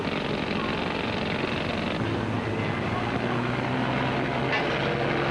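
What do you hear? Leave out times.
Steady demolition machinery noise: an engine running with a constant low hum under dense mechanical noise.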